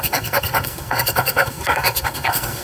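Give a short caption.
Scratch-off lottery ticket being scratched with a metal edge: runs of short, quick scraping strokes.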